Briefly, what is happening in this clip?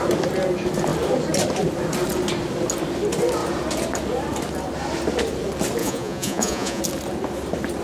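Ambient sound of walking through a covered market aisle: indistinct voices and a steady hum.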